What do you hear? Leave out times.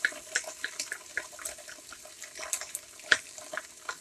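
Quartered carrots and mushrooms sautéing in a hot pot.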